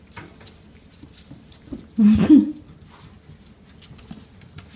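Small paws and claws of five-week-old Coton de Tulear puppies pattering and clicking on a tile floor as they scuffle over a toy, with one short, loud puppy yelp about one and a half seconds in.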